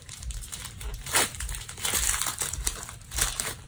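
Foil wrapper of a Pokémon booster pack crinkling as it is opened and handled, in irregular crackles, the sharpest about one and a half seconds in and another near the end.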